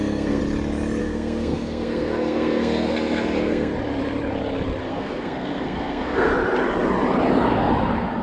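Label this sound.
motor vehicle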